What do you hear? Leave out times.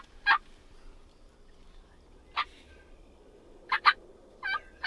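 Turkey yelping.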